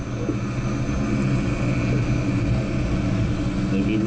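Motor of a radio-controlled model seaplane running steadily as it comes in to land, growing a little louder about half a second in. It is heard played back through a computer's speakers.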